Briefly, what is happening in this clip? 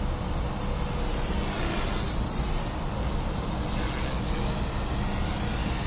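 Novus 125 CP electric RC helicopter with a brushless motor whining high overhead, the pitch dipping briefly a few times as it manoeuvres. A steady low rumble sits underneath.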